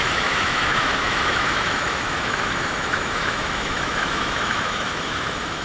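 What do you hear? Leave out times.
Rushing whitewater of a river rapid.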